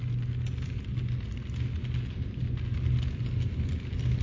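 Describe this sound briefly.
Fast, dense clatter of computer keys being typed over a low, steady drone that keeps swelling louder.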